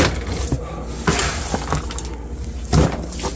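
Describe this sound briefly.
A few separate sharp knocks and clinks of a kitchen utensil and container being handled while the seasoned fish is moved into the container.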